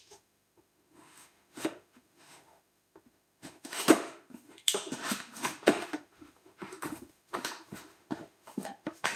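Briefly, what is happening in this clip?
Cardboard box and packing being handled and unpacked: irregular rustling, scraping and crinkling of cardboard, paper and plastic.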